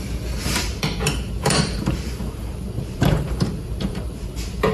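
Chuck key being worked in the three-jaw chuck of a Vevor mini lathe, with the spindle stopped: a few scattered metallic clicks and knocks, the loudest near the end.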